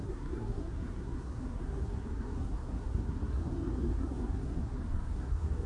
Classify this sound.
Soundscapes > Nature